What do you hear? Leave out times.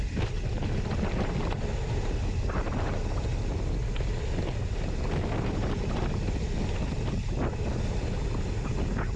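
Wind rushing over the microphone on a fast gravel-bike descent, over the steady rumble of 40 mm Maxxis tyres rolling on a dirt-and-gravel trail. Scattered knocks and rattles from the Trek Checkpoint bike as it hits bumps.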